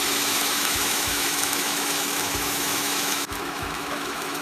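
Bread pizza slice frying topping-side down in butter in a nonstick pan, a steady sizzle that dips briefly about three and a half seconds in, over the steady hum of an induction cooktop.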